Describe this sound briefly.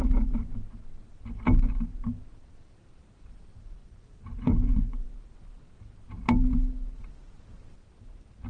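A belted kingfisher beating a fish it holds in its bill against its wooden perch post.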